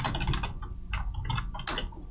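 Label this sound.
keyboard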